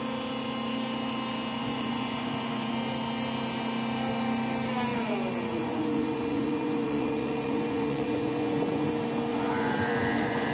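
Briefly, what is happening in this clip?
Heavy-equipment diesel engine revving up and running at steady high revs.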